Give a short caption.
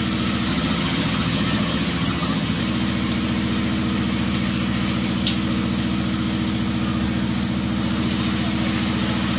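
A steady low mechanical hum runs throughout. Over it, hot cooking oil sizzles louder in two spells as battered potato slices are lowered into the pot to fry.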